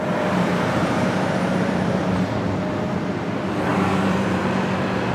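City street traffic: a steady wash of road noise with the hum of car and bus engines, fading in at the start.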